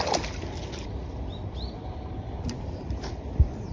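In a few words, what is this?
fishing reel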